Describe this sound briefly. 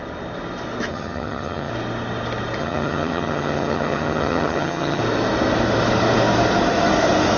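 Historic Bern standard tram, motor car 107 with trailer 337, running on street rails as it approaches, passes close and draws away.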